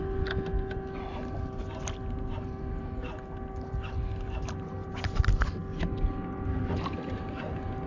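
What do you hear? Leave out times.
A steady motor hum over wind and water noise on a small boat.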